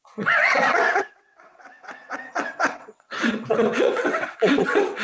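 Two men laughing together, starting about half a second in and going on in short repeated bursts.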